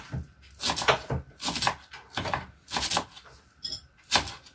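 Large kitchen knife chopping fresh green herbs on a wooden cutting board: a run of quick knocks, a few a second, in short bursts.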